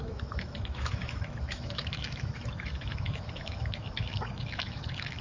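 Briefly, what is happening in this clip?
Raccoon feeding from a dish of chicken: a run of small irregular clicks and crunches of chewing and picking at the food.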